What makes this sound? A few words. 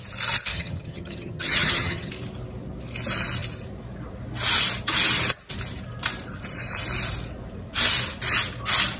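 dried onion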